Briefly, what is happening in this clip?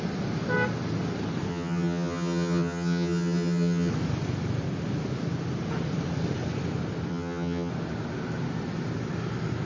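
Diesel engines of tour coaches idling and creeping forward in a slow traffic queue, a steady low rumble.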